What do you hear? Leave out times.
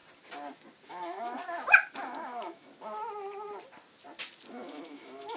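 A litter of 18-day-old Samoyed puppies whimpering and squeaking almost without pause.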